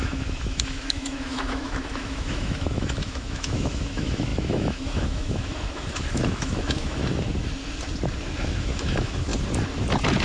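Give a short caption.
Mountain bike descending a dirt singletrack: wind buffeting the camera microphone with a heavy rumble, knobby tyres on dirt and the bike rattling and clicking over bumps.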